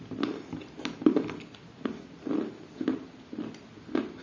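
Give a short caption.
Close-miked chewing of a mouthful of milk-soaked chalk and clay.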